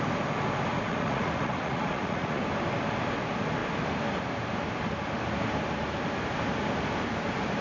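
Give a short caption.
SJ Rc4 electric locomotive hauling a sleeper train into an underground station in a rock tunnel, with the steady rolling rumble of the locomotive and coaches.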